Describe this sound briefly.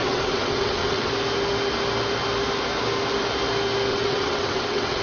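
J34 turbojet engine running at low power on a 70/30 diesel-gasoline mix: a steady rushing roar with a whine.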